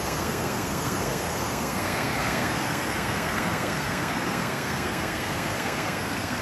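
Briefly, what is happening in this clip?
Waterfalls pouring down a cliff face: a steady, even rush of falling water.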